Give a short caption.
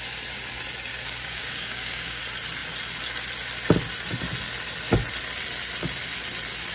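Raw-rice and vegetable batter sizzling in hot oil in a small nonstick frying pan.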